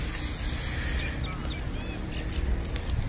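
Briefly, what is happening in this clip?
Crows cawing.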